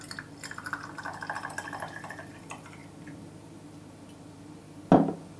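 Grape chacha poured from a glass bottle into a small stemmed glass, a gurgling pour lasting about three seconds. Near the end the bottle is set down on the countertop with one sharp knock.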